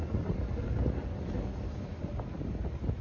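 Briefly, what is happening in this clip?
MBTA Red Line subway train rolling along the platform: a steady low rumble of wheels and running gear with a few faint clicks, easing off slightly. Wind buffets the microphone.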